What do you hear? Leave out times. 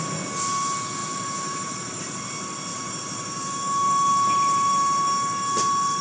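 Car wash machinery running.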